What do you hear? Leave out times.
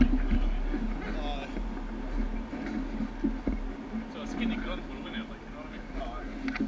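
Go-kart engines running on an indoor track, with indistinct voices over them.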